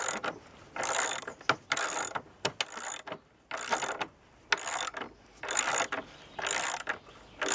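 Socket ratchet wrench tightening a coach bolt, its pawl clicking in short runs on each back-swing of the handle, about once a second.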